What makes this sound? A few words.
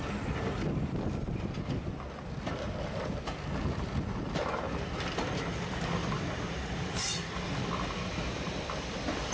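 train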